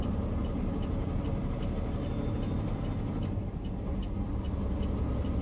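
Peterbilt 389 semi truck under way, its engine and road noise a steady drone inside the cab, with a light tick about twice a second.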